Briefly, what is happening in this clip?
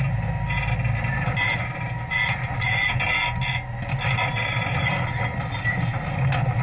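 Jeep's engine running steadily under load at low speed as it crawls up a rocky off-road trail, with a few spells of higher hiss early on the climb.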